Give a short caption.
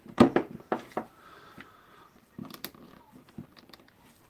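A screwdriver prying at the steel ring spring on a Bosch PBH 3000-2 rotary hammer's mechanism: irregular metal clicks and short scrapes.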